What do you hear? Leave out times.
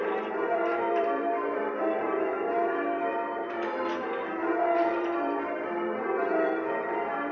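Church bells rung in changes, full-circle change ringing: a continuous run of bell strikes with no break.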